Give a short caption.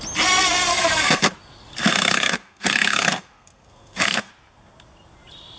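Cordless drill driving a screw through a plastic rain-gutter piece into the roof fascia.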